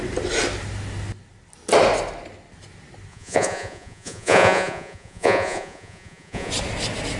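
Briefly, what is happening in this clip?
Steel dagger blade slicing through food and striking a bamboo cutting board.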